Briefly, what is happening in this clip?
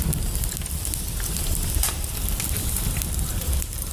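Wood fire in a fireplace crackling: a steady low rumble with frequent, irregular sharp pops and snaps.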